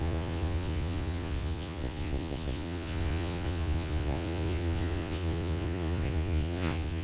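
Steady running, trickling water at a fish pond, over a low steady hum. A few short clicks, as scissors snip through water spinach stems.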